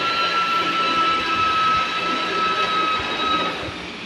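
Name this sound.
electric drill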